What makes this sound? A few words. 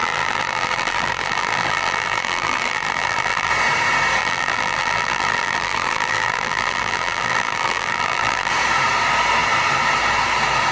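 hair dryer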